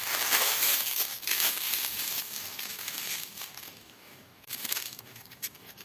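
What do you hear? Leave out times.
A thin plastic wrapping sheet crinkling and rustling as a paratha roll is rolled up and wrapped in it by hand, in two long stretches with a short break between them.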